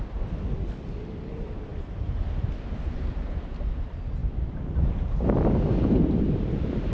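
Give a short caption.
Wind buffeting the microphone in gusts, a heavy low rumble that swells and eases, over the wash of choppy moving water.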